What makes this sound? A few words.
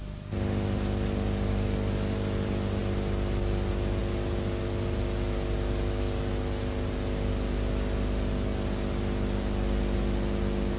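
mains hum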